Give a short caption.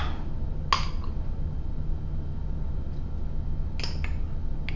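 Metal spoon clinking against a glass jar of sweet pickle relish as relish is scooped out: a scattering of short, sharp clinks over a low steady hum.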